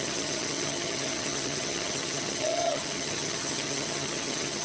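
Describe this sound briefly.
Waterfall: water pouring over a wide ledge into a shallow pool, a steady, even rushing.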